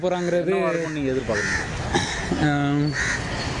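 Crows cawing behind a man's speech, a few caws about a second and a half apart.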